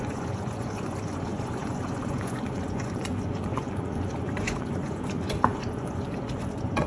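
Pork-rib stew in a soy and tomato sauce bubbling steadily in a steaming pan. Partway through, a wooden spatula stirs through the meat, and a few small clicks and pops stand out.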